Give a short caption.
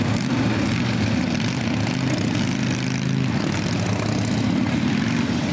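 A group of cruiser motorcycles riding past, their engines running loudly, with the engine note rising and falling as they pass.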